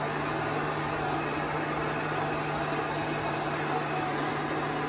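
Industrial heat gun running steadily, its fan blowing hot air to dry ink: an even rush of air over a constant low hum.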